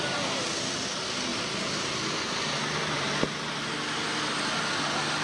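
Competition pulling tractor's engine running flat out as it drags the weight sled, a loud steady drone. It is broken by a brief sharp click about three and a half seconds in, where the recording is edited from one tractor's run to another's.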